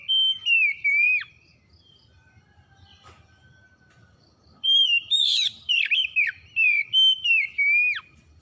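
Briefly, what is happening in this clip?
Oriental magpie-robin singing.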